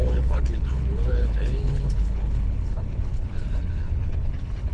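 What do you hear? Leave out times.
Steady low rumble of a vehicle being driven, heard from inside the cab.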